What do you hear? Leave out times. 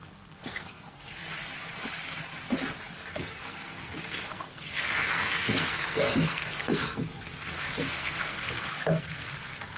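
Vegetables sizzling in a hot wok as a metal spatula tosses and scrapes them, with short knocks of the spatula against the pan.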